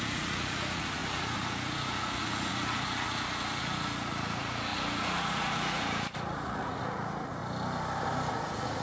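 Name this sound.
tractor engine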